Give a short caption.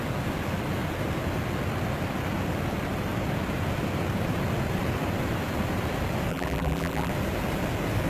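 Steady rushing noise of heavy rain and a muddy flash-flood torrent pouring down a hillside.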